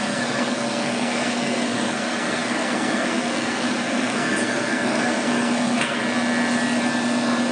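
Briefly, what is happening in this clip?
Corded electric dog-grooming clippers running with a steady hum as they shave a schnauzer's coat.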